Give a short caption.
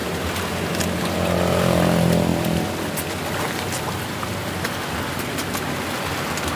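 Koi splashing and churning the pond surface as they crowd in to feed, over a steady wash of running water, swelling louder a few times.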